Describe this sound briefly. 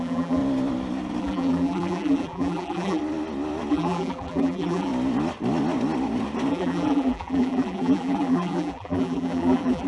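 Enduro dirt bike engine revving hard and unevenly on a steep rocky climb. The throttle is opened and chopped again and again, so the engine note keeps rising and falling, with several brief drops.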